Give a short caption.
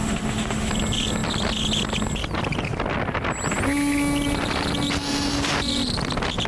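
Heavy wind rush over the microphone of a camera riding on a Bixler RC plane in flight.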